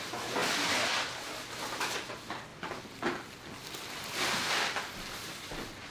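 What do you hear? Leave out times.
Thin plastic shopping bag crinkling and rustling as it is pulled off a boxed cutting board, in three louder bursts with a few small clicks between.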